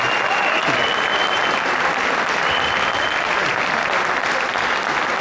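Audience applauding, dense clapping that slowly dies down, with a thin high steady tone held twice in the first few seconds.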